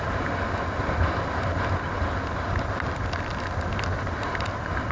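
Motorbike engine and road noise running steadily at low throttle on a downhill ride in heavy rain, with scattered sharp ticks and one louder click about three seconds in.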